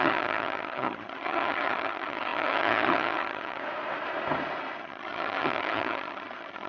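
Fireworks finale: a dense crackle that swells and fades in waves, punctuated by about six separate bangs.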